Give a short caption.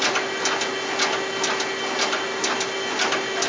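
Square baler being turned over slowly by a hydrostatic PTO drive unit, with a steady mechanical hum throughout.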